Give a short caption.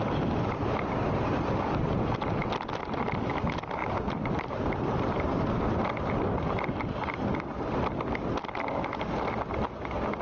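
Wind buffeting the microphone of a bicycle-mounted camera while riding, over a steady rumble of tyres on pavement, with frequent small knocks and rattles from bumps in the path.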